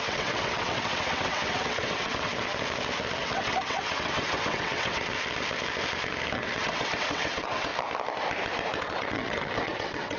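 Fireworks display with fountains and rising comets, hissing and crackling continuously, with rapid sharp pops and cracks growing denser in the second half.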